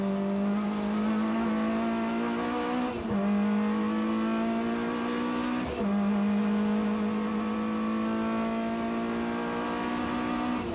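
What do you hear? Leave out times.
Talbot Samba rally car's engine heard from inside the cabin, pulled hard through the gears.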